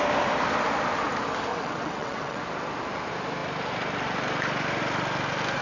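Steady outdoor background noise with the faint low hum of a distant idling engine in the second half, a brief high chirp just after the start and a single soft click about three-quarters through.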